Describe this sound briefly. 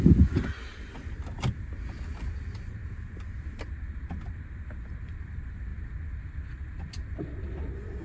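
Mercedes-Benz truck's diesel engine idling while it warms up, heard from inside the cab as a steady low rumble.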